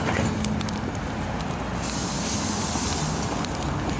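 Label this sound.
trolleybus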